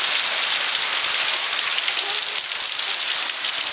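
Heavy storm rain pouring down steadily: an even, unbroken hiss of downpour.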